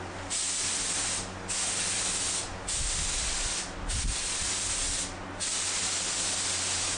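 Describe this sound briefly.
Gravity-feed compressed-air paint spray gun hissing as its trigger is pulled in passes: a few short bursts first.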